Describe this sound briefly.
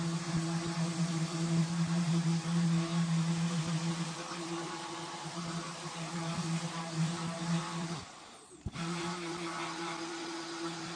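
Random orbital sander running steadily with a humming whine and the hiss of abrasive on plexiglass, sanding the sheet's frosted surface and edge.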